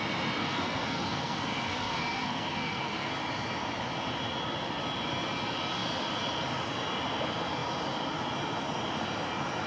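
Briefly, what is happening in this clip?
Airbus A380's four Engine Alliance GP7200 turbofans running at taxi power: a steady rushing noise with several high, steady whining tones.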